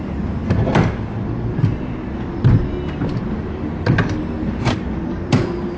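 Volkswagen New Beetle front seat being adjusted: a string of sharp clicks and clunks from the seat's latches and runners as the backrest is tipped forward and the seat slides on its rails.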